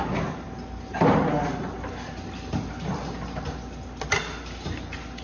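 Tableware being handled during a meal: a few soft knocks, a louder one just over a second in, and a sharp clink a little after four seconds, over a faint steady hum.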